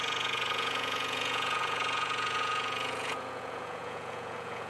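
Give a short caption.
Makita scroll saw running, its reciprocating blade cutting through painted plywood as the piece is guided by hand. The motor's hum and the blade's rasp are steady.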